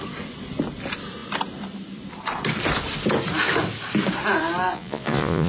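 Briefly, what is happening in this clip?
Wooden door creaking and thudding.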